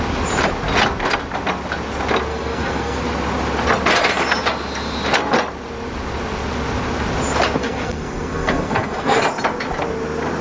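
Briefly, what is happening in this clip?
Large crawler bulldozer's diesel engine running steadily, with repeated metallic clanks and squeaks from its steel tracks and blade.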